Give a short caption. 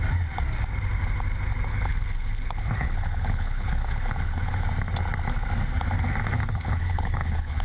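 Honda Varadero's V-twin engine running steadily as the motorcycle rides a rough gravel track, with wind on the microphone and many small ticks and knocks.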